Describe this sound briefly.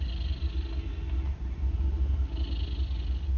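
Mother tabby cat purring with a steady low rumble while nursing her newborn kittens.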